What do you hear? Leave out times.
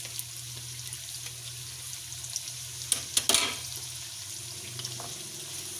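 Sliced onions frying in hot oil in a deep pan: a steady sizzle.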